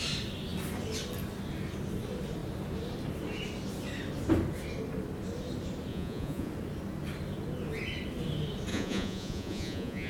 Louis HaTshii St, Acre, Israel - Neigborhood waking up, Acre
Neigborhood waking up, Acre